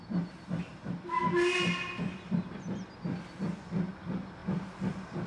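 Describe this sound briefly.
Ivatt Class 2MT 2-6-0 steam locomotive No. 46521 working a train, its exhaust beating steadily and growing louder as it approaches and passes.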